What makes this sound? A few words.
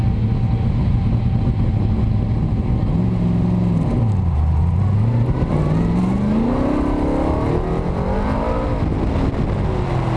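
car engine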